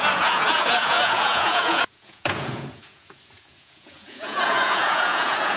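Studio audience laughter, cut off abruptly about one and a half seconds in, then a single sudden thump that dies away quickly; the laughter swells again near the end.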